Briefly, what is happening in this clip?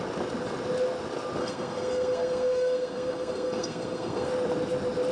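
Narrow-gauge train of vintage wooden carriages running along the track, heard from a carriage window: a continuous rumble and rattle of wheels on rails.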